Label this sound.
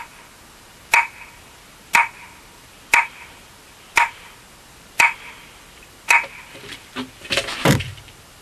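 knocking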